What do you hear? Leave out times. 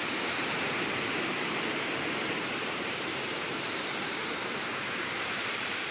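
Ocean surf breaking and washing up a sandy beach.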